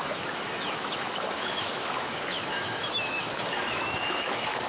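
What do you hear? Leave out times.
Waterfront ambience at a bay: a steady wash of small waves lapping, with many small ticks and splashes and scattered short bird chirps.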